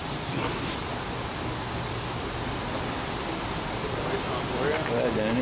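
Steady low hum and hiss of an indoor pool hall's ventilation, with a man's "wow" at the very end.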